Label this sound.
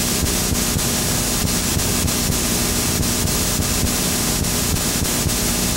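electrical hum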